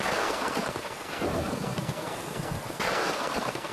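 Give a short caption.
A steady hiss of rain.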